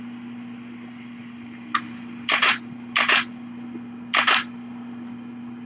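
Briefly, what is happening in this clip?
A series of camera shutter clicks as pictures are taken.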